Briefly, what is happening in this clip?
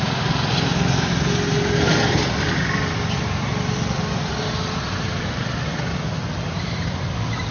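Steady road traffic, motorbikes and cars passing on a street, heard as a constant low rumble.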